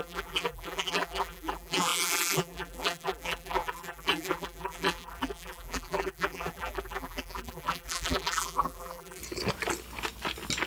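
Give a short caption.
Close-miked eating of cold naengmyeon noodles.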